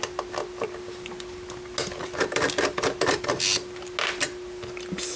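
Irregular light clicks and taps of small metal parts and a screwdriver as the screws and stamped metal top plate of a single-disc car CD mechanism are removed, over a faint steady hum.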